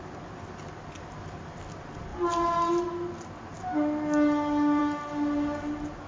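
A horn sounding at a steady pitch: a short blast about two seconds in, then a longer, lower blast of about two seconds that swells and dips a few times.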